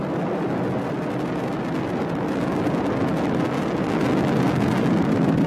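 Roar of an Atlas V rocket in powered ascent, its RD-180 main engine and two solid rocket boosters firing. A steady low rumble with a crackle, growing gradually louder toward the end.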